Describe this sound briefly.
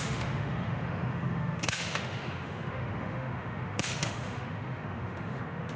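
Black Cat 10-ball assorted Roman candle firing.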